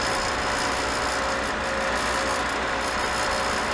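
WoodTek 25-inch dual drum sander switched on and running: a loud, steady whir with a constant whine.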